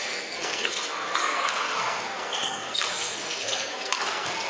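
Badminton rally: a shuttlecock struck by racquets, three sharp hits spaced a second or more apart, over the steady background noise of a large sports hall.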